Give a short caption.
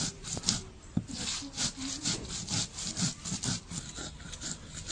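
Stone grinding.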